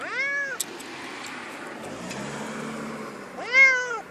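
Domestic cat meowing twice, each meow rising and then falling in pitch. The second meow, near the end, is louder.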